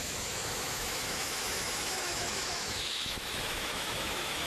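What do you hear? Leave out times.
Small waterfall cascading over boulders: a loud, steady rush of falling water.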